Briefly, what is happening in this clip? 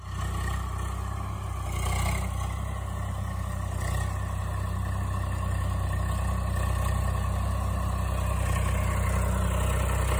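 Farm tractor's diesel engine running steadily while it drives a rotary tiller through the soil.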